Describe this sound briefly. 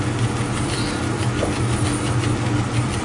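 Clear epoxy-mounted sample being wet-sanded by hand on 2000-grit silicon carbide paper: a soft rasping in quick, even up-and-down strokes, over a steady low room hum.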